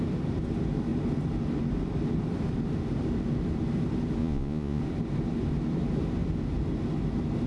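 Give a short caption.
Cabin noise inside a Boeing 737-300 moving on the ground after landing: a steady low rumble from its CFM56-3 turbofan engines at low power and the airframe rolling over the taxiway.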